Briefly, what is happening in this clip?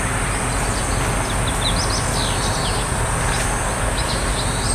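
Outdoor ambience of small birds chirping now and then, over a steady high insect drone and a low rumble.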